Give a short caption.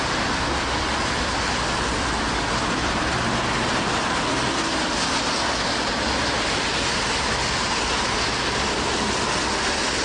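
City road traffic on a wet street: a steady hiss of tyres on the rain-soaked road with rain falling.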